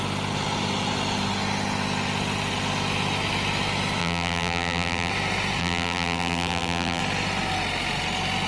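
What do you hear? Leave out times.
John Deere 5210 tractor's 50 hp diesel engine running steadily under load while pulling a disc harrow through dry soil.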